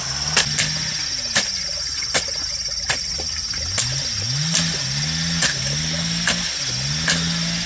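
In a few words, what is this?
hoe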